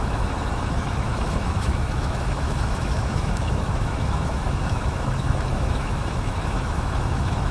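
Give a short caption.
Low steady outdoor rumble on the water, with a few faint clicks.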